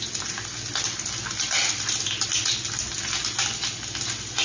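Bacon frying on a griddle pan: a light crackle with scattered sharp pops and clicks, the loudest about two seconds in, as metal tongs lift and turn the strips.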